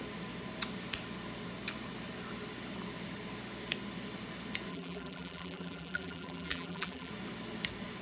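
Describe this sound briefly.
Kitchen scissors snipping through a cooked octopus tentacle.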